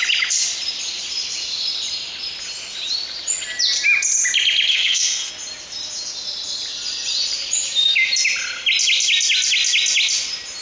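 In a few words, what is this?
nightingale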